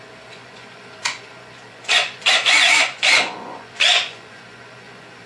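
A bit being fitted into a cordless drill's keyless chuck: one sharp click, then four short rasping bursts as the chuck sleeve is twisted by hand to tighten it.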